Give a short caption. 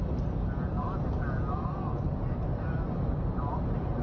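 Ambulance van siren sweeping up and down rapidly, heard from a car following close behind, over steady road and engine rumble; the ambulance is trying to get a truck ahead to yield.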